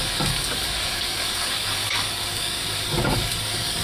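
Fried calamari rings sizzling faintly in a frying pan as they are lifted out with a fork, with a sharp fork clink about halfway through and a softer knock a little later.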